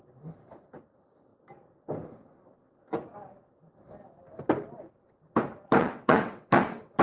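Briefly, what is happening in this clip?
Hammer striking a bus door hinge clamped in a steel bench vise, metal on metal. A few separate knocks.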